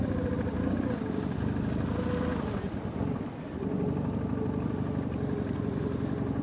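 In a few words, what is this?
outboard motor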